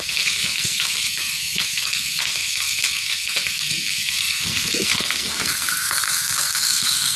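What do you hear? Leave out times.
Oil sizzling and crackling steadily around masala-coated whole fish shallow-frying in a flat pan, with many fine spits and pops.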